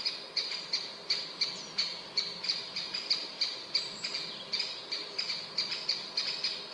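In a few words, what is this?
bird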